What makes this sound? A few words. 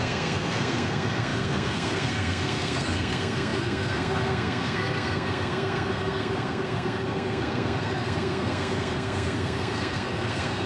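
freight train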